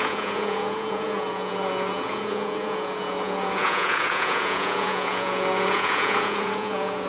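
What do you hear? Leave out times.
Bissell compact upright vacuum cleaner running steadily on carpet, with bursts of crunching and rattling as it sucks up a pile of confetti, lint and dry debris.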